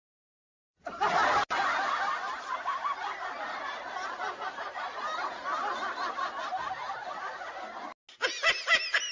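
Laughter added over the footage. About half a second in, a dense stretch of overlapping laughing starts. After a short break near the end it gives way to quick, rhythmic giggles, about four a second.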